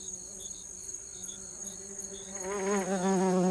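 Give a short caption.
Jungle ambience: a steady, high-pitched chorus of insects chirring in fast, regular pulses.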